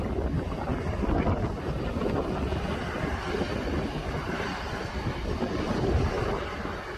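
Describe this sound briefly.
Wind buffeting the phone's microphone: a loud, steady rushing noise with a fluttering low rumble.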